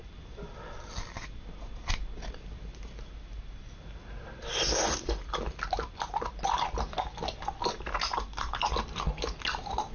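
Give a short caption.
Close-miked eating of boiled octopus in spicy sauce.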